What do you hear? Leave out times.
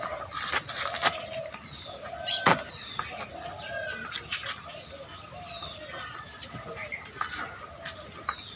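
Farmyard birds calling.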